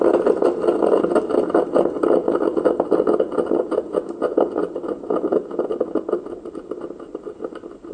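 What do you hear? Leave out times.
Ninja CP307 coffee maker starting a brew: a click and a short high beep.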